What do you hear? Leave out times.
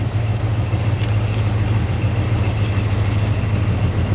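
Dodge 4x4 crew cab pickup's engine running steadily at low speed as the truck creeps along in four-low. It runs with every vacuum line plugged off to stop a bad vacuum leak, and it has no vacuum advance.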